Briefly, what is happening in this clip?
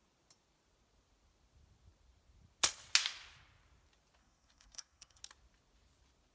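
A shot from an FX Wildcat .30 PCP air rifle.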